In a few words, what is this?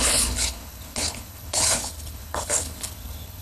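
spatula stirring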